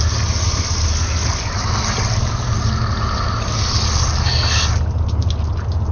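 Garden-hose spray nozzle spraying water onto a plastic cutting board, rinsing it: a steady hiss of spray that cuts off about five seconds in. A couple of short knocks follow near the end.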